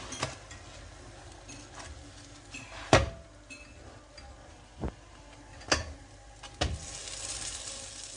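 Msemen flatbread frying on a metal griddle with a faint sizzle, while a utensil knocks sharply against the griddle about five times as the breads are turned, the loudest knock about a third of the way in.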